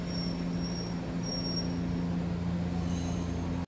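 Electric commuter train rolling slowly through the station, a steady low running hum with a faint higher tone now and then. The sound cuts off abruptly just before the end.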